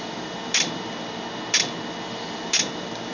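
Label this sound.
laser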